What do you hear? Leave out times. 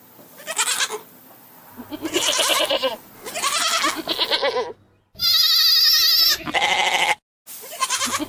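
Domestic goats bleating.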